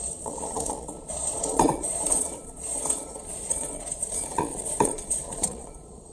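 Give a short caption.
Popcorn poured from a pan into a glass bowl.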